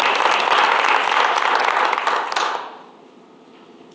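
A roomful of people applauding, the clapping dying away about three seconds in.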